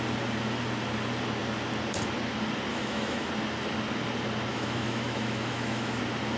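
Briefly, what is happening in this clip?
Steady low hum and hiss of a computer and room, with a few scattered sharp clicks of computer keys or mouse.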